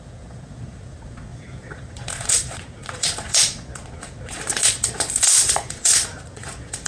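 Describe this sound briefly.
Slime being squeezed and kneaded in the hands, giving a run of sharp, irregular crackling pops and squelches as trapped air bubbles burst.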